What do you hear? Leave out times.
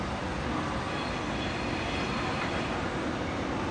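A long multi-car passenger train rolling past with a steady rumble, and high wheel squeals that come and go as it runs.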